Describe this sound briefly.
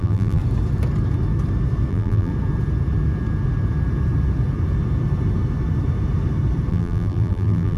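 Steady low rumble of a Boeing 757-200's jet engines and rushing air heard inside the passenger cabin, with a faint steady whine on top.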